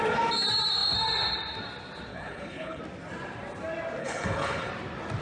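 Voices of wrestling coaches and spectators calling out in a large gym, over thuds of wrestlers' feet on the mat. About half a second in there is a high steady squeal lasting about a second.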